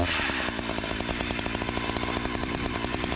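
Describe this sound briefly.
Husqvarna two-stroke chainsaw running steadily at idle.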